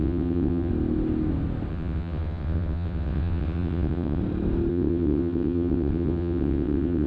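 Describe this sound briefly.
Italika DT 125 motorcycle's single-cylinder four-stroke engine running under way, its note swelling and easing off several times as the throttle opens and closes, over steady wind and road rumble.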